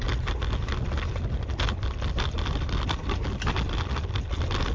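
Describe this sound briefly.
Steady low rumble of movement along a dirt trail, with wind on the microphone and frequent irregular clicks and rattles, as two huskies pull the line.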